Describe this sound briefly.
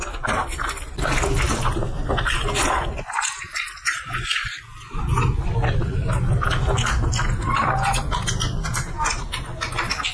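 Eating noises of two people eating rice, boiled eggs and chicken curry with their hands: wet chewing and lip-smacking, with fingers mixing rice on steel plates, as a dense run of irregular clicks and smacks.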